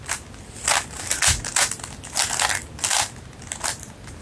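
Plastic 3x3 Rubik's cube being turned quickly by hand: an irregular run of faint, sharp clicks and clacks as its layers snap round during a speed solve.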